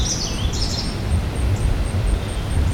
Trail, Ouabache State Park, Bluffton, IN, USA (recording by Mike Geglio) - Birds and insects on Trail 1, Ouabache State Park, Bluffton, IN, USA (recording by Mike Geglio)
Audio recorded by Mike Geglio. Birds and insects on Trail 1 at Ouabache State Park. Recorded at an Arts in the Parks Soundscape workshop at Ouabache State Park, Bluffton, IN. Sponsored by the Indiana Arts Commission and the Indiana Department of Natural Resources.
Indiana, USA, 21 July 2019